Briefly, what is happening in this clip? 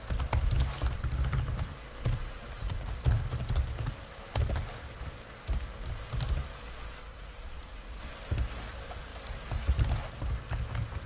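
Typing on a computer keyboard: irregular runs of keystroke clicks with short pauses as a line of code is entered.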